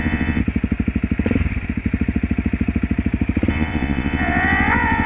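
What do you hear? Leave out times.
Honda dirt bike's single-cylinder engine running at a steady low speed as it rides over rough grass, with a few sharp knocks from bumps.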